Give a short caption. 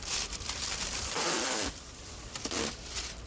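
Dark window tint film being ripped and peeled off a car's side window glass by hand, in several short tearing bursts with crinkling plastic between.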